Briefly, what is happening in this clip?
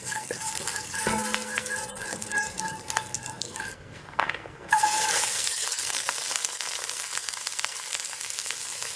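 Chopped celery and onion sizzling in hot oil in a pot while a wooden spoon stirs them.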